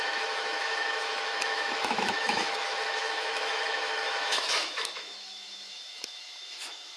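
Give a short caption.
CastoDyn oxy-acetylene powder flame-spray gun running: a loud, steady hiss of the flame and powder jet while it metal-sprays the hard top coat onto a turning WSK125 crankshaft journal.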